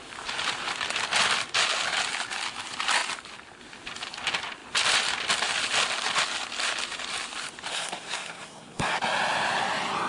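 Newspaper being crumpled and rustled in a run of crackly crinkles. About three-quarters of the way through, a handheld gas torch clicks on and hisses steadily.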